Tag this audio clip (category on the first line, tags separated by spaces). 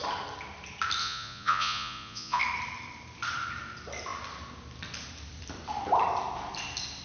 Soundscapes > Indoors
cave cavern drip dripping drops storeroom vault water